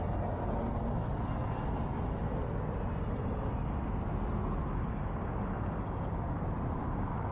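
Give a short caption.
Road traffic.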